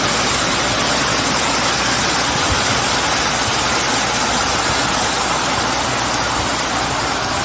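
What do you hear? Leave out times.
Steady rushing splash of a park fountain's falling water, an even hiss with no change.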